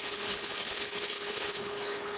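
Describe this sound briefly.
Stick (MMA) welding arc from a small stick welder: a few stuttering crackles as the rod is struck.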